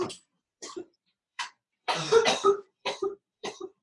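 A person coughing and clearing their throat in about six short bursts, the longest a little past two seconds in.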